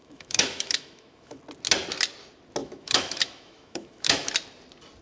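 Hand staple gun firing staples through the insulation blanket into the timber floor joists, four times about a second apart. Each firing is a quick snap of a few sharp clicks.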